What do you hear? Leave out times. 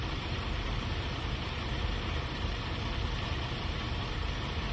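A vehicle engine idling steadily, heard from inside the vehicle.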